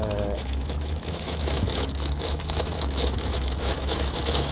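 Packaging crinkling and rustling as a pair of cricket pads is handled and taken out of its wrapping.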